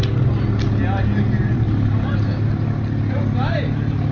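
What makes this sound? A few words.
car engine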